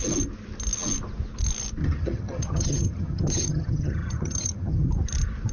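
Spinning fishing reel ratcheting in about ten short bursts at uneven intervals as line is worked on it, with knocks from handling the rod.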